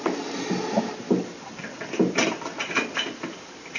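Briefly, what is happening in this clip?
Model railway rolling stock running on the layout's track: an irregular run of small light clicks and knocks as wheels pass over rail joints and points.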